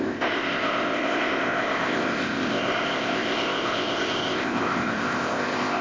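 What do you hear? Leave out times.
Van engine doing a burnout.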